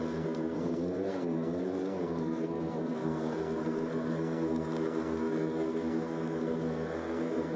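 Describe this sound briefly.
Toro commercial battery lawnmower running under load as it cuts and mulches damp grass.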